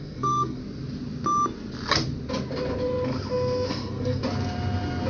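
ATM beeping twice, a second apart, then a clunk and the cash dispenser mechanism whirring, its pitch shifting in steps, as it feeds out banknotes.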